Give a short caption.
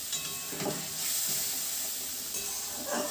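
Thick tomato and poppy-seed fish gravy sizzling steadily in a kadai, the water just added bubbling in the hot pan. A spatula scrapes and knocks against the pan now and then as it is stirred.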